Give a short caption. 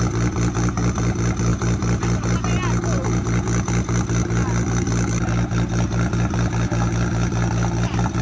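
Off-road buggy's engine idling steadily, a loud low throb with an even, rapid pulse that does not change pitch, with voices faintly behind it.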